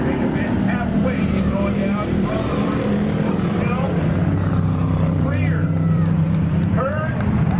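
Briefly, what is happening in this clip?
Race cars running laps on an oval short track, the engines droning steadily with rises and falls in pitch as they rev through the turns.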